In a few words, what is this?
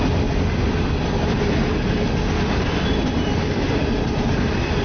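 freight train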